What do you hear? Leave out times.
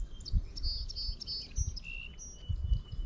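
Songbirds chirping and calling in short repeated phrases, in several spells.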